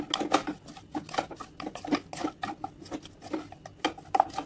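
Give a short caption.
Wooden spatula scraping and knocking against a nonstick saucepan as prawns are stirred and tossed with masala.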